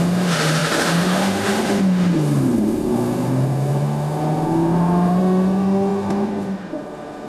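Peugeot 206 rally car engine revving hard under acceleration, climbing in pitch through the gears with an upshift about two and a half seconds in and another drop in revs near the end. A brief rushing hiss comes about half a second in.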